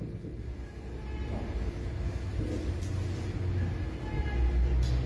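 Low, steady rumble of background noise, with a few faint clicks.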